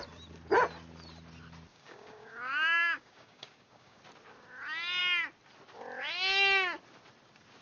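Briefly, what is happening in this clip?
Animal calls in turn.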